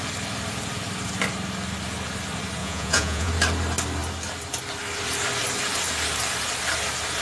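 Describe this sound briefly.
Ground onion, ginger and garlic paste sizzling steadily in hot oil in a kadhai, with a steel spatula now and then scraping and clicking against the pan.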